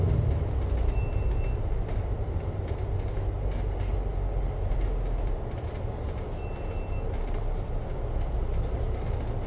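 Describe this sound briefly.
Alexander Dennis Enviro500 double-deck bus's diesel engine and drivetrain heard from inside the cabin.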